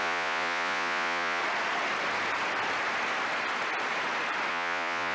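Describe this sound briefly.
Concert hall audience applauding.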